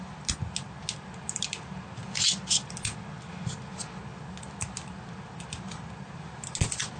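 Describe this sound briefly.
Plastic building bricks clicking and snapping together as fingers press parts onto one another and handle them: irregular sharp clicks, a few at a time with gaps between, over a faint steady hum.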